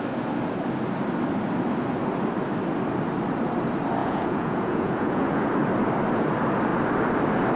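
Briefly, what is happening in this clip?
Jet airliner engines, a steady rushing noise that slowly grows louder.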